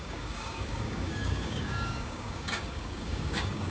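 Steady low rumble of vehicle traffic, with two short sharp clicks near the end.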